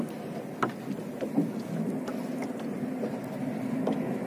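Small wooden fishing boat at sea while a longline is hauled in by hand: a steady low hum with scattered light knocks and taps.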